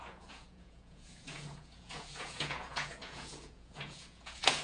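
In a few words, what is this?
paper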